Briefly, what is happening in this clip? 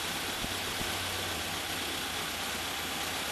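Air-cooled VW-type flat-four engine fitted with CB Performance Gen4 EFI throttle bodies, idling steadily.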